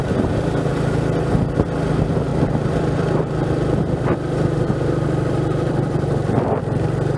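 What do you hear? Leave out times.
Motorcycle engine running steadily under way.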